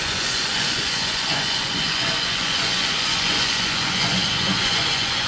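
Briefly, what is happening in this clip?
Steam locomotive letting off steam in a steady, continuous hiss.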